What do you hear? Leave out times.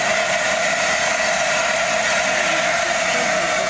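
Steam locomotive standing and letting off steam in a loud, steady hiss that does not change, with no exhaust beats.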